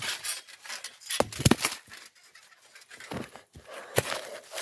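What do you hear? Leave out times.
Rustling and scraping handling noise from a camera being jostled and dropped, with several knocks.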